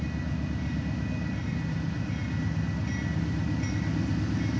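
Freight cars of a Union Pacific train rolling past: a steady low rumble of steel wheels on the rails, with a faint high tone over it.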